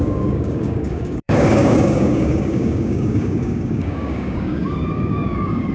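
Bolliger & Mabillard mega coaster train running along its steel track close by: a loud, even rumble that cuts out for an instant just under one and a half seconds in, comes back and slowly eases. Faint wavering high tones come in over it in the second half.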